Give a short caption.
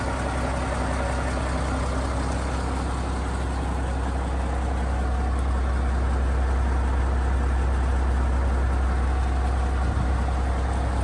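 Caterpillar 3306 inline-six diesel of a Peterbilt 357 crane truck idling with a steady low hum.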